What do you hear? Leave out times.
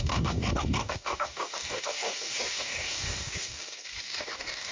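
Mains water spraying and splashing out of a leaking half-inch PVC pipe joint as it is fitted by hand, the water at low pressure.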